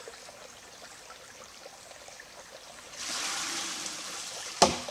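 Creek water trickling. About three seconds in, the water-powered hammer's log tips and its trough end pours out its water in a gush. Near the end the hammer end of the log drops back onto its stone with one sharp knock.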